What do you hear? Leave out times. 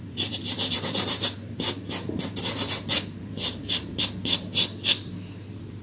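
Soft pastel stick scratching and rubbing across pastel card in runs of quick short strokes, with pauses between the runs.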